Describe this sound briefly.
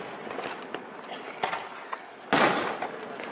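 Aerial fireworks bursting, an irregular run of sharp bangs that each trail off in echo, some coming in quick clusters.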